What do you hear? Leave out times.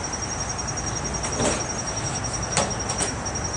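Steady high-pitched, evenly pulsing trill of crickets over a low background hum.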